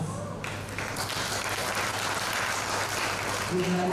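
Audience applauding: many hand claps start about half a second in and die away just before the woman's voice comes back near the end.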